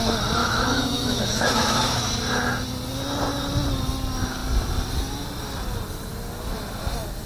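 MJX Bugs 2W quadcopter's brushless motors and propellers buzzing in flight. The pitch wavers slightly as the throttle changes, and the buzz fades as the drone flies away.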